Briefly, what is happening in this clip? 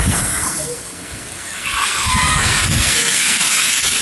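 Wind buffets the microphone in short low thumps.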